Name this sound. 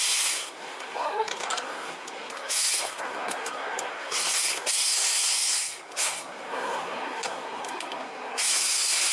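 tools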